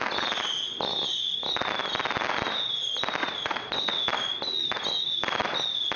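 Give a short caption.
Original's Spanish Storm 750-shot whistle cake firing very fast.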